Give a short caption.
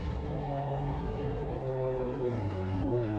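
Sand buggy's engine heard from the cockpit while driving over dunes.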